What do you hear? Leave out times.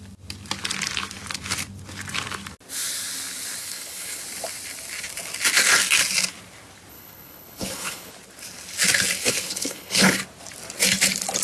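Slime being squeezed and pressed by hand, giving sticky crackles, clicks and pops in a few short clips.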